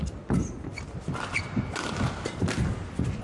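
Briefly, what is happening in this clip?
Badminton rally: rackets striking the shuttlecock in a fast exchange of smashes and returns, with the players' shoes thudding and squeaking on the court floor. The sharp hits and thuds come irregularly.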